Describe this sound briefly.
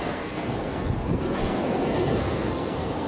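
Ocean surf breaking and washing up a sandy beach: a steady rush of water noise that swells and eases.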